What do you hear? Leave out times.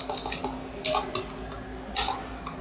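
Computer keyboard keys clicking faintly at an irregular pace as code is typed.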